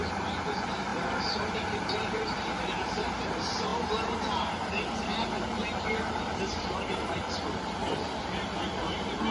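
IndyCar engines (2.2-litre twin-turbo V6s) running on the grid, a steady low drone under crowd chatter. Near the end one engine rises in pitch as it revs.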